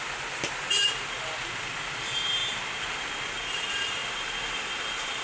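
Steady background noise of road traffic, with a sharp click and then a short horn toot about a second in.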